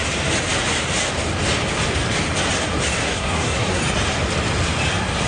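Freight train of covered hopper wagons rolling past at speed: a steady, loud rumble of steel wheels on rail, with clacks over the rail joints.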